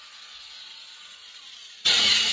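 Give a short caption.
Dremel rotary tool with a right-angle attachment and cutting disc, set to 15,000 rpm, cutting an electrical isolation gap through N-gauge track and its copper-clad circuit-board strip.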